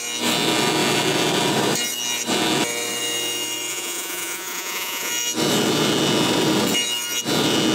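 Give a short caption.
A power tool running with a faint steady whine, cutting a rabbet along the edges of a pine panel: about four passes of wood-cutting noise, with short breaks between.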